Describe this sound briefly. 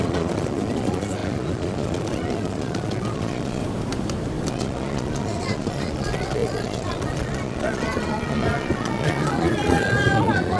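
A miniature ride-on train running with a steady low hum, under crowd chatter.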